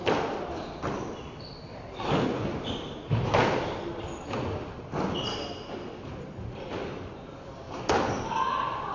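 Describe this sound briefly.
Squash rally: the ball's repeated sharp thuds off racquets and the court walls at an irregular pace, each echoing in the enclosed court, with short high squeaks in between.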